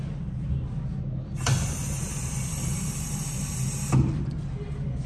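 Flush valve on an American Standard urinal flushing: a click about one and a half seconds in, then water rushing with a hiss for about two and a half seconds, cut off with a thump as the valve shuts.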